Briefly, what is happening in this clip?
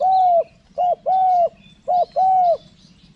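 Spotted dove cooing.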